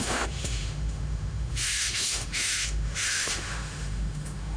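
Three short rubbing scrapes, about one and a half, two and a half and three seconds in, over a faint low hum.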